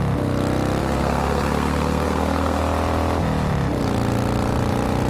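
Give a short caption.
Motorcycle engine pulling hard through the gears, its pitch climbing steadily.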